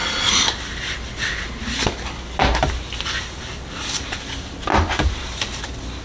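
Tarot cards being handled and dealt onto a wooden tabletop: a brief rustle of cards, then sharp taps as cards are set down, loudest about two and a half and five seconds in.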